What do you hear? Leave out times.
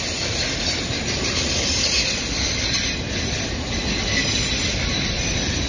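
Double-stack intermodal freight train rolling past: a steady rumble of steel wheels on the rails with wheel squeal and scattered clicks over the rail joints.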